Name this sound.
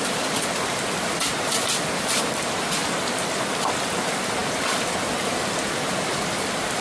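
ambience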